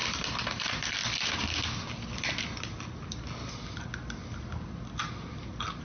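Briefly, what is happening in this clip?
Chewing and crunching on candy-coated peanut M&Ms, in several bursts of crisp cracks.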